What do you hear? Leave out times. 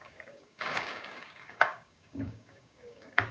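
Handling noise from a network cable and a plastic handheld cable tester.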